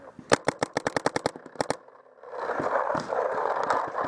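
Paintball marker firing a rapid burst of about a dozen shots, followed by about two seconds of loud, rough rushing noise.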